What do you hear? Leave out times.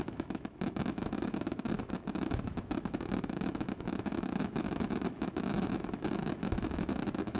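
Fireworks going off in a dense, unbroken barrage of many bangs and crackles.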